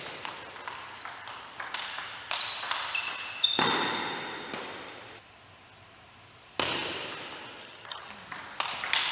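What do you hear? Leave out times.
Table tennis ball clicking back and forth in fast rallies, each hit off a racket or the table a sharp tap with a short high ring. There are four rallies, with short quiet gaps between them.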